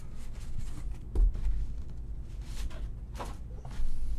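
Cardboard photo mount being handled and turned over in the hands: rubbing and scraping of the card, with a few short scuffs.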